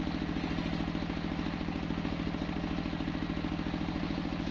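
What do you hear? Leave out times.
A large circular sawmill blade driven by an engine running steadily throughout.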